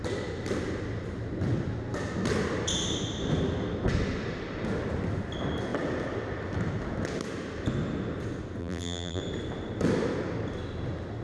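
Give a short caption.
Squash rally: the ball is struck by rackets and smacks against the court walls again and again at an irregular pace, each hit echoing in the bare court. Short high squeaks of shoes on the wooden floor come between the shots.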